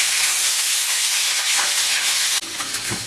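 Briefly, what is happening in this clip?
Fish pieces sizzling as they fry in a pan.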